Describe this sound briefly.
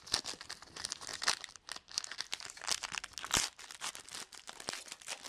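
Plastic wrapper of a football trading-card pack being torn open and crinkled by hand, a steady stream of sharp crackles.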